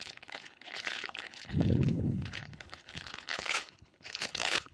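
Plastic packaging of a Beyblade booster crinkling and tearing as it is unwrapped by hand, in irregular rustles. A louder, muffled low rustle comes about one and a half seconds in.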